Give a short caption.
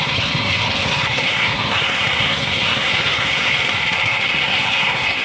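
Royal Enfield Classic 350 BS6's 346 cc fuel-injected single-cylinder engine idling steadily, heard close to the exhaust silencer.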